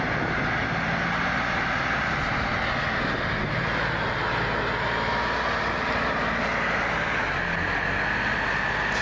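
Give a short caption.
Old MAN diesel lorry's engine running loud and steady under load as the truck pushes through deep mud, its pitch shifting a few times.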